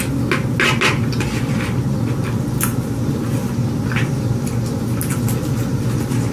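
Knife and fork clinking and scraping against a plate while cutting deep-dish pizza: a scatter of light clicks and scrapes, the loudest cluster about a second in.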